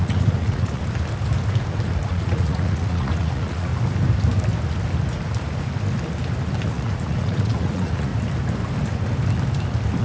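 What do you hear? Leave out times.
Steady rain falling through trees: a constant hiss with many sharp ticks of single drops, over a low rumble.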